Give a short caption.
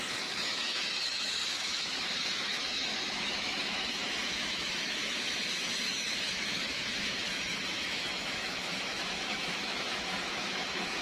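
Several battery-powered Plarail toy trains running together on plastic track: a steady high whirring of small motors and gears with the rattle of plastic wheels on the rails.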